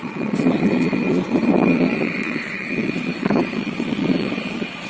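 Jet airliner engines running on approach to land, a steady rumble with a thin high whine held throughout, plus a few brief knocks.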